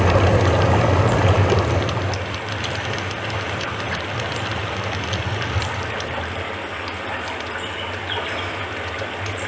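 Steady rushing water sound with scattered small crackles and pops; it drops in level about one and a half seconds in.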